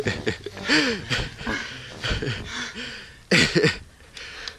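A man panting hard and letting out short groans, winded from a steep uphill hike. About three and a half seconds in comes one sudden loud burst of breath.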